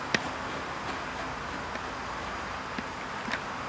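Low steady room hum with a few faint, short clicks from a knob being screwed by hand onto the mirror's mounting bolt.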